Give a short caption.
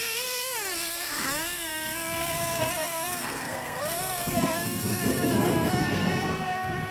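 Revo nitro RC car's small glow engine running.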